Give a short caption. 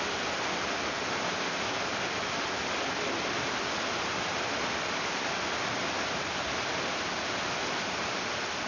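Steady splashing rush of water from spa water cannons: curved spouts pouring streams onto the pool surface, where the water churns and foams.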